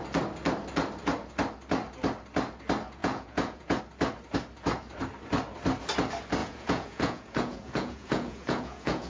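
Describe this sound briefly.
Udon noodle-cutting knife, worked by hand on its guide, chopping down through folded sheets of udon dough onto the cutting board: a few separate chops.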